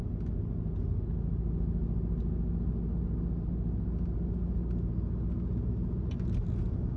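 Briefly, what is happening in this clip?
Car driving: a steady low rumble of engine and road noise, with the engine note rising and falling gently. A few faint clicks come through.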